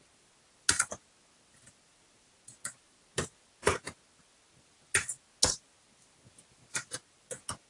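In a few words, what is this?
computer keyboard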